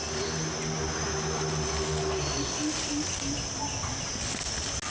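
Insects chirring steadily at a high pitch, with a faint low hum in the first half and a few light clicks.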